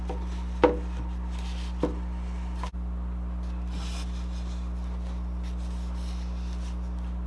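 A wooden plank knocked down onto a table, sharply about half a second in and more lightly a second later, then hands rubbing over the wood. A steady low hum lies under it all.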